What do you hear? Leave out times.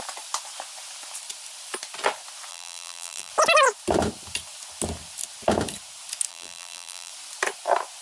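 Hand tools and metal parts being handled on a Polaris RZR 170 engine's cylinder head while it is being taken apart.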